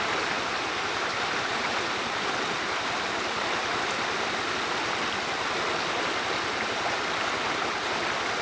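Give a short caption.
Stream running over rocks: a steady rush of flowing water.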